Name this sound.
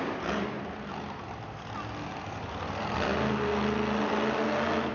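monster truck engine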